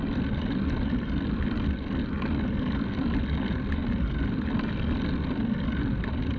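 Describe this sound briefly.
Loud, steady wind rush buffeting the microphone of a handlebar-mounted camera on a moving road bike, mixed with the rumble of riding on asphalt.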